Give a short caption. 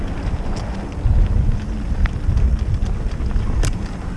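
Mountain bike riding fast down dirt singletrack: heavy wind buffeting on the camera microphone over the tyres rolling on the trail, with a few sharp knocks and rattles from the bike over bumps.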